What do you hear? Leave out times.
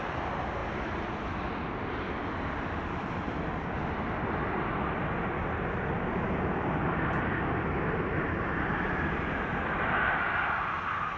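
Boeing 737-800's CFM56-7B jet engines during landing and rollout: a continuous loud jet noise that swells as reverse thrust is applied after touchdown.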